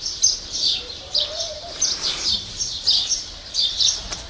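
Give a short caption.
Small birds chirping continuously in rapid, high chirps.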